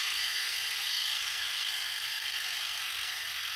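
Wind-up chattering teeth toy running in the hand, its clockwork giving a steady whirring clatter that gradually gets quieter as the spring runs down.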